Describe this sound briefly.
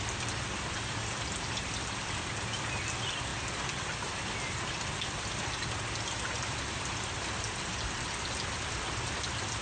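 Steady rain falling, with a few sharper drips.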